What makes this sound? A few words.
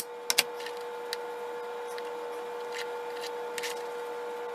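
hand tools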